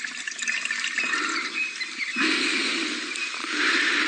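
Murky water trickling and splashing as it is poured into a clear plastic bottle. The pouring grows louder a little past halfway.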